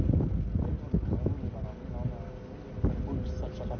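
Wind rumbling on the microphone aboard a moving boat, heaviest in the first second, with faint voices in the middle.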